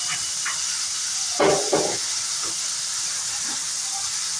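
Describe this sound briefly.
Potato pieces frying in oil in a non-stick wok, a steady sizzle, while a steel ladle stirs them and clicks and scrapes against the pan.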